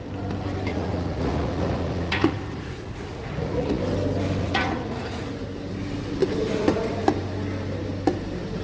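Chicken pieces sizzling in hot oil in a metal pot while being stirred, browning for a biryani. A spoon knocks against the pot now and then, several times in the second half.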